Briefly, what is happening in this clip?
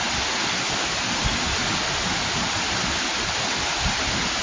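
Steady rain hiss.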